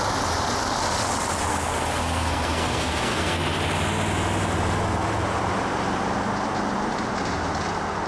Berlin: Vermessungspunkt Maybachufer / Bürknerstraße - Klangvermessung Kreuzkölln ::: 28.02.2012 ::: 02:06
Berlin, Germany